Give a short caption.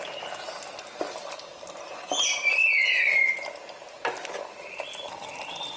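Coconut-milk sauce bubbling and sizzling around a whole grilled chicken in a wok as it simmers down, with a spatula stirring and basting.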